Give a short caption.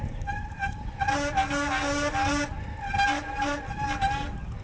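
Bicycle disc brake squealing in repeated bursts as the rider brakes hard while pedalling.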